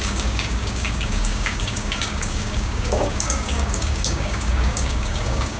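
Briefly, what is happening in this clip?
Water dripping and splattering irregularly onto a tiled balcony, washed down from the balcony above.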